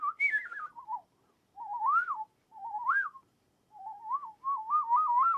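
A man whistling: a warbling run that slides down from high to low, then three short phrases with quick wavering trills. A few sharp clicks sound in the first half-second.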